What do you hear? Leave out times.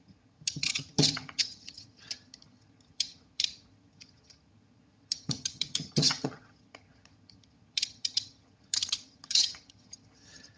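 Ratcheting hand crimping tool clicking in several short runs of clicks as it crimps terminals onto wire ends.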